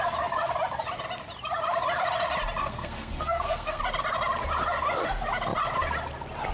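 Wild turkey gobbling again and again: about four rattling gobbles in a row, each a second or so long.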